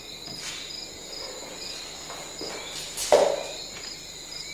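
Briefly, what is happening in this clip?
Crickets chirping steadily, high-pitched and pulsing.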